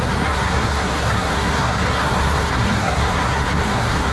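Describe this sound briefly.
Steady low rumble of motor vehicle noise.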